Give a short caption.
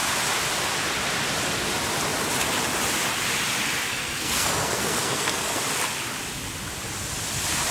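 Ocean surf breaking and washing up a coarse sandy shore: a continuous rush of water that eases and swells again several times as waves come in and draw back.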